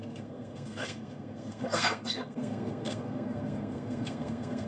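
Masonry work on compressed earth blocks: scattered light knocks and scrapes of a trowel, mortar and blocks, with the longest scrape about two seconds in, over a steady low hum.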